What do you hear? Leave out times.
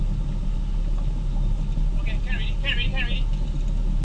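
Steady low rumble of a motorboat's engine idling, picked up through the hull and frame.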